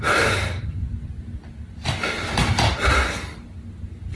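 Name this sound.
breathing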